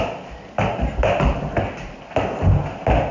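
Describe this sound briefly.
Soccer ball being juggled.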